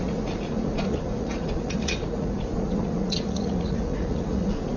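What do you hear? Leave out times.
A person quietly chewing a mouthful of egg roll, with a few small wet mouth clicks, over a faint steady hum.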